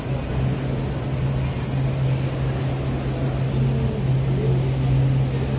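Steady low mechanical hum over an even wash of background noise, with faint distant voices about four seconds in.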